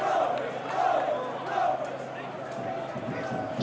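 Football stadium crowd, a mass of voices with a few shouts rising out of it.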